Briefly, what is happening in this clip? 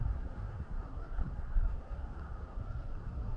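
Wind buffeting an outdoor nest-cam microphone in gusts, over a steady high hiss.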